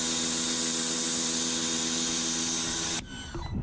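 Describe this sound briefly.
Michelin MPX 14E 1400 W electric pressure washer running, its motor and pump humming steadily under the hiss of the water jet sprayed onto a strip of carpet.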